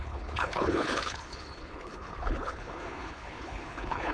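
Water splashing as a hooked fish thrashes at the surface, loudest about a second in, with smaller splashes later.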